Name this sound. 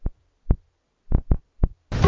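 knocks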